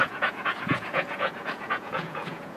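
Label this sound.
dog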